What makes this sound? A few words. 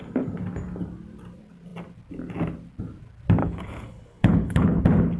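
metal parts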